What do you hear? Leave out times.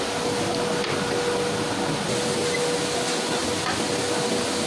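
Steady machine hum of a foundry floor.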